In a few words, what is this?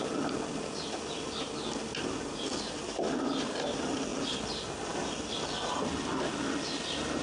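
test leads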